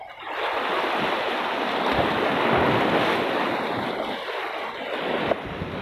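Sea waves washing against shoreline rocks, a steady rushing with wind on the microphone, and one short knock about five and a half seconds in. The sound cuts off suddenly near the end.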